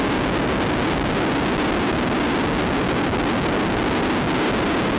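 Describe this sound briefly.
Dirt bike engine running steadily while the bike cruises along the road, heard from the rider's own machine, with wind and road noise mixed in.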